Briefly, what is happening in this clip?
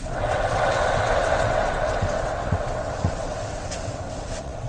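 Low, steady rumbling ambience with scattered rustles and clicks.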